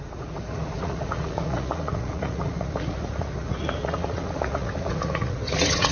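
Thick sambar boiling in an open pot, with many small bubbles popping at the surface. Near the end, a louder wet pouring noise as cooked dal is tipped into the pot.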